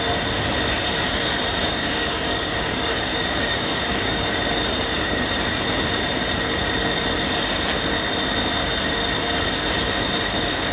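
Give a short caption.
Small electric bead lathe spinning a wooden bead on a steel mandrel, running with a steady high-pitched whine, with the hiss of sandpaper pressed against the turning bead to polish it.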